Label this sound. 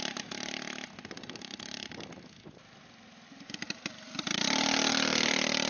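go-kart engine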